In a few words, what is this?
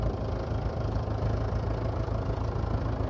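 tractor engine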